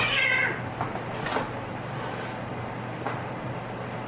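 Cats play-fighting: one gives a short, high yowl in the first second, followed by a few light scuffling knocks.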